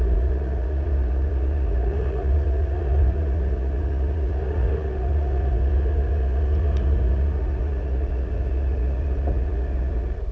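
Mid-engined supercar's engine running at low revs while the car creeps along, with a steady deep low note and a couple of small rises and falls in pitch; the engine cuts off near the end.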